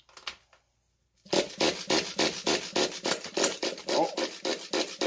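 Pull starter on a small RC nitro glow engine being yanked in quick repeated strokes, about four or five a second, starting about one and a half seconds in: a rasping cord-and-ratchet sound as the engine, fed gasoline, turns over without firing.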